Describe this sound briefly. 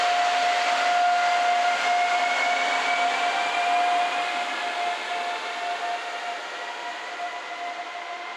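SBB Cargo E474 (Re 474) electric freight locomotive pulling away from a stop, its traction converters giving a high electric whine. The whine's pitch rises, dips.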